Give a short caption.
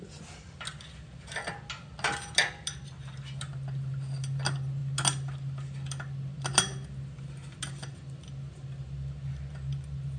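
Small metal nuts and bolts clicking and clinking as they are handled and fitted to a motorized bicycle's rear sprocket and hub mount, with irregular sharp ticks, some in quick clusters, over a low steady hum.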